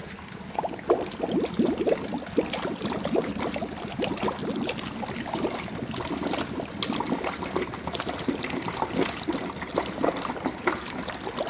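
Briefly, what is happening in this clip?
HHO (hydrogen-oxygen) gas from an electrolysis generator bubbling hard out of a hose held under water in a plastic bucket: a continuous churning gurgle.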